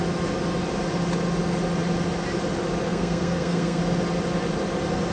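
Boeing 717-200's rear-mounted Rolls-Royce BR715 turbofan engines running at steady low power while the aircraft taxis, heard from inside the cabin beside the engine: an even hum with a few constant tones and no spool-up.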